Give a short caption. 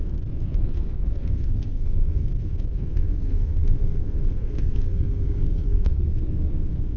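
Loud low road rumble and engine hum inside a moving car.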